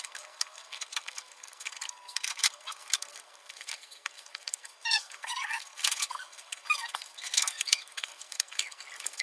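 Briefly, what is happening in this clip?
Plastic radiator fan shroud being worked down into place in the engine bay, slowly and back and forth, giving repeated clicks, knocks and rattles of hard plastic.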